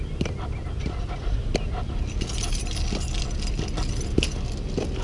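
Keys on a car key ring jangling in hand, a light click about every two-thirds of a second, over a steady low rumble in the background.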